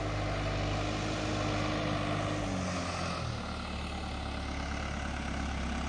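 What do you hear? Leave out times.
New Holland TT4.75 tractor's diesel engine running steadily under load while ploughing, growing louder as it comes closer.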